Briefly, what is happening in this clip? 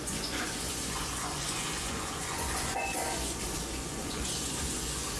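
Kitchen faucet running steadily into a stainless-steel sink, with a couple of brief clatters of dishes.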